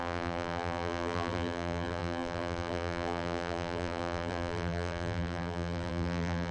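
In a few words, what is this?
diesel locomotive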